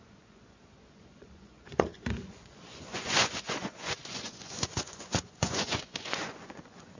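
Handling noise from a mobile phone held in the hand: irregular clicks, taps and rustles of fingers on its casing, starting about two seconds in and stopping about six and a half seconds in.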